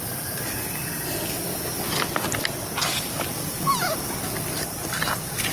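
Baby monkey giving short calls that fall in pitch, one about three and a half seconds in and another near the end. A sharp click about two and a half seconds in is the loudest sound.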